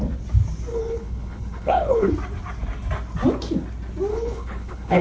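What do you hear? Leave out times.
Airedale terrier puppy panting, with scattered short soft vocal sounds, one sliding down in pitch, and brief knocks of movement.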